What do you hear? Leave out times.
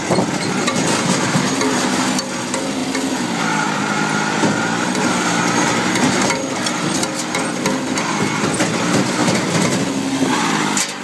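Kubota B6200D compact tractor's diesel engine running under load. Its pitch dips and recovers as it pulls, and the tractor rattles and knocks throughout.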